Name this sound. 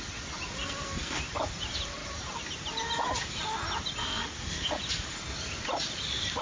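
chicken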